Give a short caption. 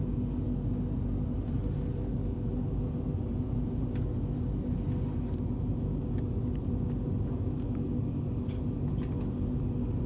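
Steady rumble inside the passenger cabin of a VR Pendolino tilting high-speed train running along the track, with a steady hum and a few faint ticks.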